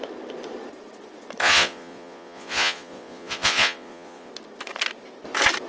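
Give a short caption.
Spatula knocking and scraping against a glass mixing bowl as clumps of chocolate oat granola drop onto parchment-lined metal baking trays: an irregular string of sharp taps and clicks.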